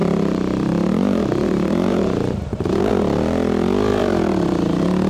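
Enduro dirt bike engine being ridden on rough trail, its revs rising and falling over and over as the throttle is blipped, with a brief drop in revs a little before the midpoint.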